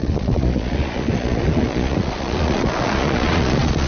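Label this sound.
ocean waves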